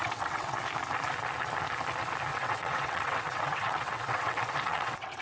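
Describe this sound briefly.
A knife chopping thick green onions on a plastic cutting board, in scattered knocks.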